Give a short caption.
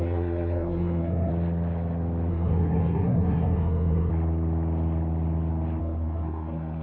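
Cessna 172 Skyhawk passing overhead.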